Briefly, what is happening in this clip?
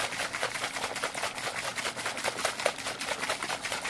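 Plastic shaker cup of protein shake being shaken hard, a rapid, dense rattling that comes in five bursts with brief pauses between them.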